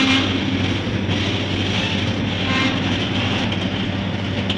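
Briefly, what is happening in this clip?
Two Canadian Pacific diesel freight locomotives passing close by, engines droning steadily.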